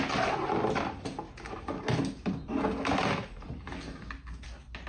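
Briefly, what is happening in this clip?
A hard plastic tray clattering and knocking against the top of a plastic drawer unit as an African grey parrot drags it with its beak.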